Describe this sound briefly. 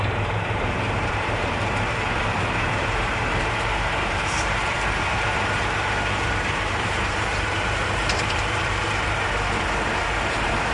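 Semi truck towing a loaded heavy-haul trailer at low speed, with steady engine and road noise.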